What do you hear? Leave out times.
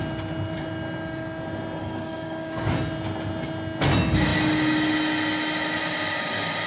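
Welger SB 3000 baling press running, with a steady hydraulic hum and whine of several held tones.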